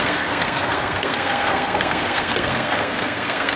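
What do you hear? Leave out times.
Steady rain falling over a street and buildings, with scattered sharp ticks of drops striking close by.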